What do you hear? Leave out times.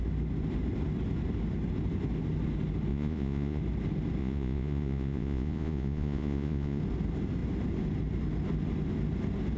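Cabin noise inside a Boeing 737-500 on final approach: a steady, loud rumble of engines and airflow.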